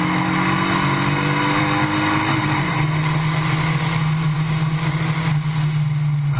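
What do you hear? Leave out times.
Formula Basic single-seater racing car's engine at racing revs, heard onboard.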